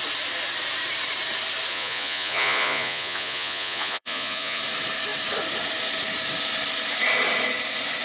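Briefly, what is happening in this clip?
NGG16 Garratt steam locomotive standing with steam hissing steadily.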